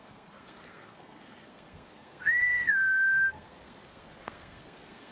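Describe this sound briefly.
A person whistling.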